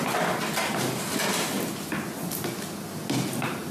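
Wooden rolling pin worked back and forth over a clay slab on a canvas-covered board, a series of irregular rolling strokes, with one sharper knock about three seconds in.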